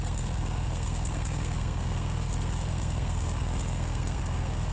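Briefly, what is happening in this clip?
Vehicle engine idling steadily with a low, even rumble.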